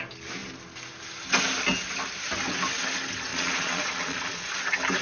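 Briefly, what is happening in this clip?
Water splashing as rice is rinsed in a steel pot at the sink.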